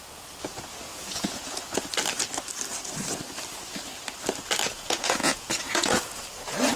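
Packing tape being ripped off a cardboard box and the cardboard handled: a series of short tearing rasps, the loudest about four and a half to five and a half seconds in.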